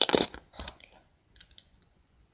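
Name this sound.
Lego bricks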